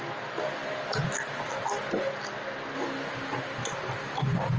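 A person chewing food close to a clip-on microphone: wet mouth smacks and small clicks, with a couple of louder low thumps near the end.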